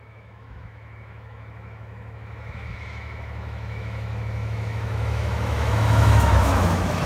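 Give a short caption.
Class 67 diesel-electric locomotive passing at speed with a rake of coaches.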